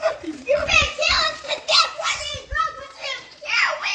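Excited talking, a child's voice among adults, with a few short dull bumps underneath.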